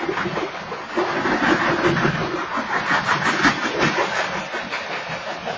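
BNSF train cars rolling through a grade crossing: a rough, steady rumble and rattle of wheels on the rails, growing louder about a second in and easing near the end.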